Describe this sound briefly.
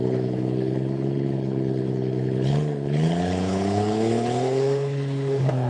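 Suzuki Jimny JA11's engine idling steadily, with a few sharp clicks over it.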